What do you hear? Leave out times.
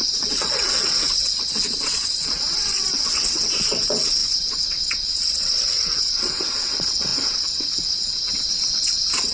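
A steady, high-pitched chorus of insects, overlaid with close-up eating sounds: rice and fish mixed and lifted by hand, and chewed with many short wet clicks and smacks.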